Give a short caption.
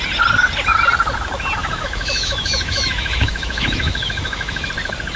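Wild animal calls.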